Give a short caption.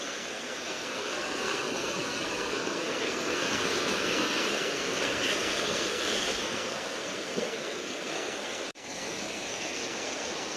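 Sea surf washing in over and around beach boulders: a steady rushing of breaking waves that swells louder now and then.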